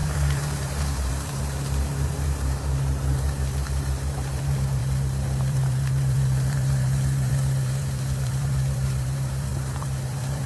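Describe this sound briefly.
Hamburger patty sizzling in a frying pan over a small wood-burning stove.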